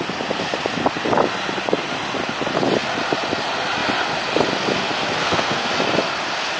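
Jet engines of an old military twin-jet on the runway at the start of its takeoff: a steady rushing jet noise, broken all through by short, uneven rough bursts.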